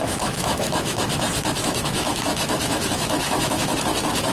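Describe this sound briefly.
Pen tip scratching over paper in many short, quick strokes as lines are drawn and traced, faint.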